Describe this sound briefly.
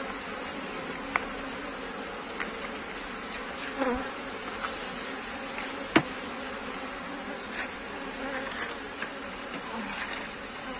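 Honeybee colony in an open hive giving a steady, dense hum, with a few sharp clicks and knocks scattered through it.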